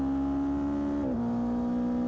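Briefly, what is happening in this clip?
Aprilia Tuono V4 1100 Factory's V4 engine pulling hard on track, recorded from a microphone inside the front fairing that makes it sound somewhat distorted.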